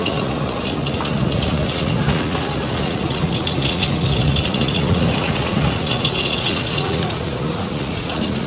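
Steady supermarket background noise: a constant wash of indistinct shoppers' voices and store noise, with no single standout sound.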